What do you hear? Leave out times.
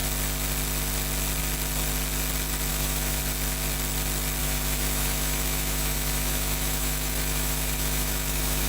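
Steady electrical mains hum: a low hum with a ladder of overtones above it and a faint hiss, unchanging throughout.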